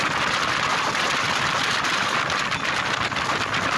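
Motorboat running at speed: a steady engine drone under the loud rush of its churning wake.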